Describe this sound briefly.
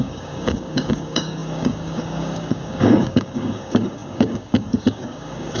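Boiled potatoes being mashed on a ceramic plate.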